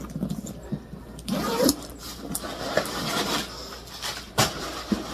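Coach Cara leather satchel being turned over and handled: rustling of the leather and strap, with a few sharp clicks from its metal hardware.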